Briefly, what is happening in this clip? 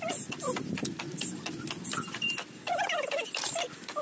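A dog whimpering in short rising and falling whines, amid many sharp clicks and taps.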